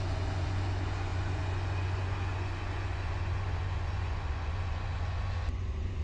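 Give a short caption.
Heavy diesel engines of road-building machines running steadily.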